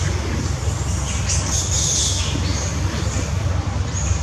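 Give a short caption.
Outdoor forest ambience: a steady low rumble under scattered short high-pitched sounds.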